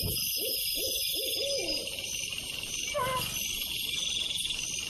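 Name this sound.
insects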